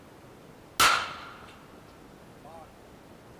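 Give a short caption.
Canik TP9 9mm semi-automatic pistol fired in slow, steady single shots.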